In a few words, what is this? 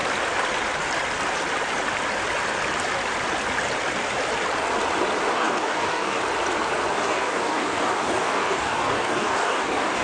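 stream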